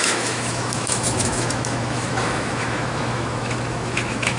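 Spray-mounted paper template and glue being scraped off sawn aluminium plate pieces with a small hand blade: an irregular run of short, dry scratches and ticks over a steady low hum.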